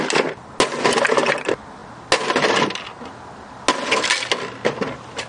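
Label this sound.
hammer smashing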